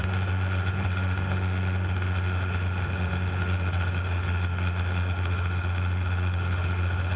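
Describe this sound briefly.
Bullit Hunt 125 motorcycle's single-cylinder four-stroke engine running at steady cruising revs on the move, a constant low drone.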